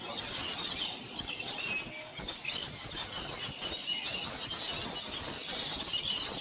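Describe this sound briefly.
A dense chorus of many aviary birds, among them parrots, chirping and squawking.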